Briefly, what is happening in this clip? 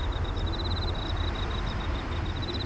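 Boeing 747-400's four turbofan engines giving a steady low rumble as it climbs past overhead.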